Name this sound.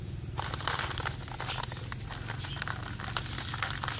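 crisp packet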